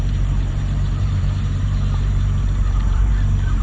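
JCB earth-mover's diesel engine running steadily, a low even hum.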